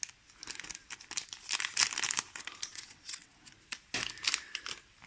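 Clear plastic zip bag crinkling in the hands as it is handled, in faint, irregular bursts.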